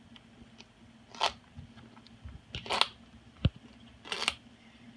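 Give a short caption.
Moluccan cockatoo biting and shredding butternut squash with its beak.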